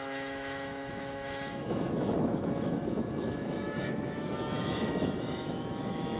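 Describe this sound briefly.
A radio-controlled plane's 40cc DLE twin-cylinder two-stroke gas engine drones steadily in flight.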